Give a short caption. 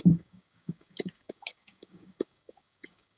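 Scattered small clicks and taps picked up by a computer call's microphone.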